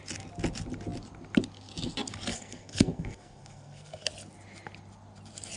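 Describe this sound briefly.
Fillet knife cutting through albacore tuna skin and flesh on a plastic cleaning table: quick crackling ticks and scrapes.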